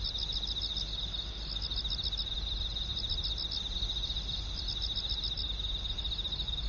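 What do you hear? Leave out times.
Night insect chorus: crickets holding a steady high trill.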